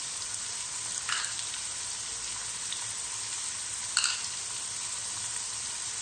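Onion-tomato masala frying in oil over medium heat: a steady sizzle, with two short clicks about one and a half seconds in and about four seconds in.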